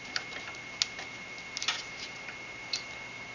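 A few light, irregular clicks and taps as an assembled mini-ITX motherboard is set down into a computer case and nudged onto its standoffs against the rear I/O shield, over a faint steady high tone.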